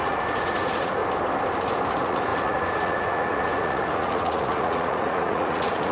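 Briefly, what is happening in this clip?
Ride noise inside a Bristol VR double-decker bus on the move: steady engine and road rumble with scattered body rattles. A high whine rises slowly in pitch several times as the bus picks up speed.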